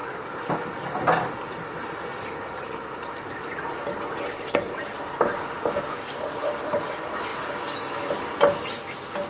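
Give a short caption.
Diced tomato and onion sizzling steadily in olive oil while a wooden spatula stirs them, knocking against the side of the metal pot now and then.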